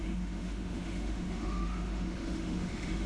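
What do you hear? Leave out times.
Steady low engine hum from a nearby motor vehicle, with wind rumbling on the microphone.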